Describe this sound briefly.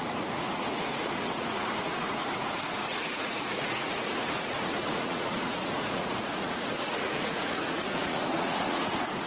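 Small sea waves washing in and fizzing over rocks at the shoreline, a steady rush of water.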